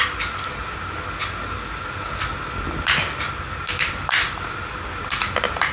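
Scattered sharp clicks and taps of fingers and nails on an aluminium-cased power bank and its plastic end cap as it is gripped and turned over to be pried open; the loudest come about two and a half and four seconds in.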